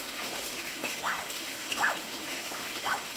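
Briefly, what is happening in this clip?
Steady rush of water running from a tap into a basin.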